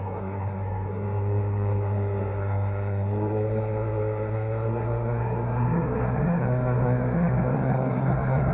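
Parsun outboard motor pushing an inflatable boat, opened up and accelerating: the engine note climbs steadily and grows louder from about three seconds in.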